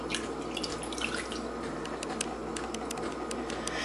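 Chicken broth being poured from a plastic measuring cup into a crock pot of chicken, heard faintly as a soft trickle with small scattered drips and splashes.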